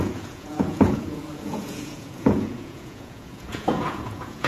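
A handful of separate short knocks and light clatters at irregular intervals, about five in all, with quiet room sound between them.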